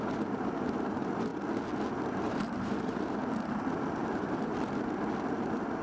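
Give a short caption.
Steady rush of wind and road noise from riding a bicycle, buffeting the microphone of a Cycliq Fly 12 handlebar camera. It holds at an even level throughout.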